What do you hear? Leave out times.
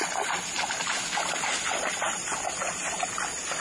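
Footsteps swishing through wet grass, with short, irregular animal calls mixed in.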